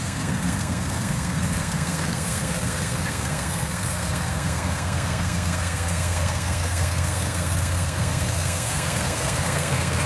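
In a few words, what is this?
combine harvester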